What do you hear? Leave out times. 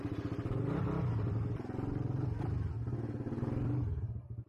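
Suzuki GSX-S150's single-cylinder four-stroke engine running loud as the bike rides off.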